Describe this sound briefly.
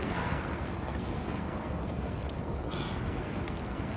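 Lakeside ambience: a steady low rumble of wind and water, with a few brief washes of small waves splashing.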